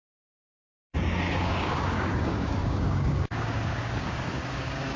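Steady vehicle and road noise with a low hum. It cuts in after about a second of dead silence and drops out for an instant about three and a half seconds in.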